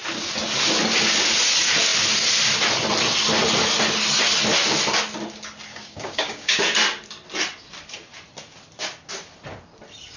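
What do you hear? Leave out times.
A motorcycle being spun around by hand on its center stand.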